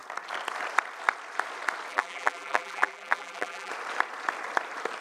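Audience applauding: a steady patter of many hands, with one pair of hands clapping close to the microphone in sharp, regular claps about three a second.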